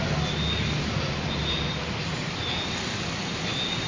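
Steady low rumbling noise, with a faint high tone coming back about once a second.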